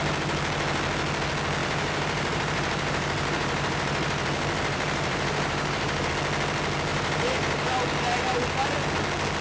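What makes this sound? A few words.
diesel engine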